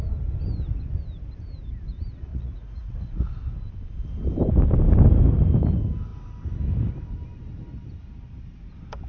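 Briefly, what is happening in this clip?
Wind buffeting the microphone in gusts, with the twin electric motors and propellers of an E-flite Beechcraft D18 model plane running faintly as it makes a pass.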